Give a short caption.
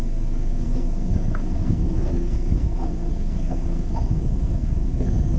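First, a vehicle's engine and tyre noise, heard from inside the cab while driving on a road.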